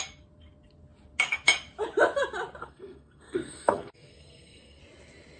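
Mugs clinked together in a toast: two sharp clinks about one and a half seconds in, then laughter and another knock or two. Near the end the sound cuts abruptly to a steady room hiss.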